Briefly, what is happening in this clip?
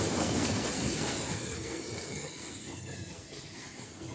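Freight train of steel gondola cars rolling past, wheels clattering over the rail joints with a faint thin squeal from the wheels.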